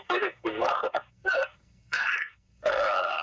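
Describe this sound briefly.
Only speech: a person talking in short phrases over a telephone conference line.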